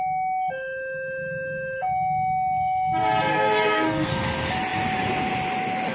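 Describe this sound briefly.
Level crossing warning alarm sounding an alternating two-tone chime.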